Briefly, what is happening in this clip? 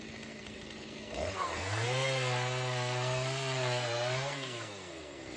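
Two-stroke gas chainsaw cutting through stacked sawmill slabs, its engine pitch wavering under load.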